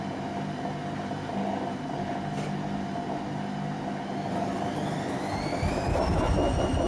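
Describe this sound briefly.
Whirlpool front-loading washing machine on spin.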